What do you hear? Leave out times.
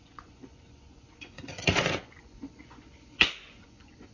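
A man chewing a mouthful of beef.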